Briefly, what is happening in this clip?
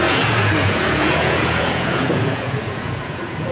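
A passing vehicle.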